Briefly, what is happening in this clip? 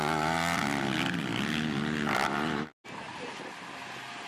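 A sport quad (ATV) engine revving hard, its pitch rising and falling again and again, loud.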